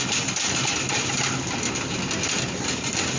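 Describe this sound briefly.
Shopping cart rolling across a supermarket floor: a steady rumble of the wheels with a continuous light rattle of the wire basket.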